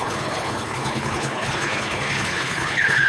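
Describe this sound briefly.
A Honda S2000 driving an autocross course through cones at a distance, its engine note rising and falling as it accelerates and slows.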